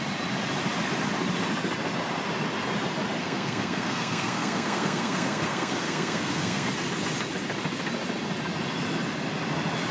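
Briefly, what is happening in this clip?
Freight cars of a Florida East Coast Railway train (boxcars and tank cars) rolling past at close range, their steel wheels running on the rails in a loud, steady noise.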